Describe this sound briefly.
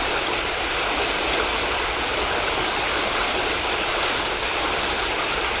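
A small river running fast over shallows, its broken water making a steady rushing sound.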